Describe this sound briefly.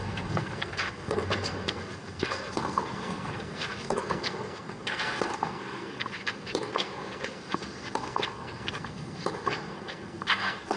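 Tennis ball struck back and forth in a long rally.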